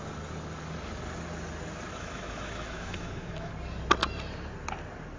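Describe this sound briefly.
Car engine running low and steady as a vehicle pulls away.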